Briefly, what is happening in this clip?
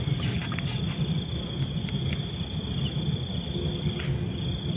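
Steady chorus of night insects, a constant high-pitched trill, over a low rumble and a few faint clicks.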